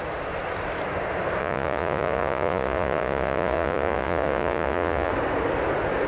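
Distant jet engine noise of an Airbus A321-200 rolling out on the runway after landing: a steady rushing sound that grows a little louder about a second or two in, then holds.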